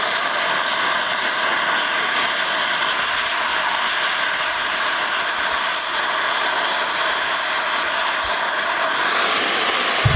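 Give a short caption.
Oxy-fuel torch flame hissing steadily while brazing a cracked cast iron steam chest casting.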